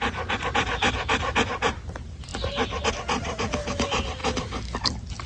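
Large shaggy dog panting rapidly to cool off in the heat, about five breaths a second, pausing briefly about two seconds in.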